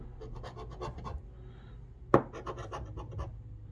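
Small metal scratcher tool scraping the coating off a lottery scratch-off ticket in a series of short strokes, with one sharper click about halfway through.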